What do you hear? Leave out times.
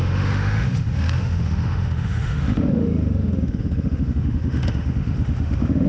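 Off-road vehicle engines running at low speed on a sand trail.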